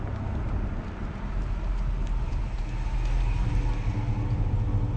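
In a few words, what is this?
car engine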